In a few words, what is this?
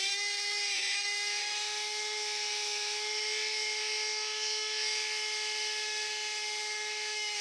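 vacuum cleaner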